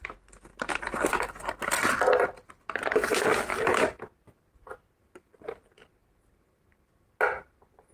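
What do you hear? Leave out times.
Clear plastic bag of in-shell walnuts crinkling and rustling in long bursts as it is handled and opened.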